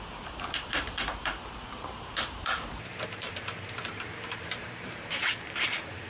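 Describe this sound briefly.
Small ratcheting bit driver clicking as it turns the mounting bolts of a bicycle's hydraulic disc brake caliper.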